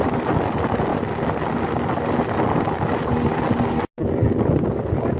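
Speedboat's 75-horsepower outboard motor running at cruising speed, with hull spray hissing and wind buffeting the microphone. The sound cuts out for an instant about three-quarters of the way through.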